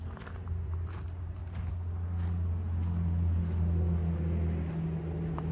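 Vehicle engine idling: a steady low hum that grows louder about two and a half to four and a half seconds in, then eases back.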